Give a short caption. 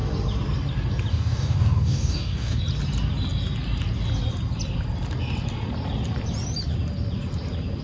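Baby otter chewing raw catfish, with many short wet smacking and crunching clicks. A few brief high chirps come and go over a steady low background rumble.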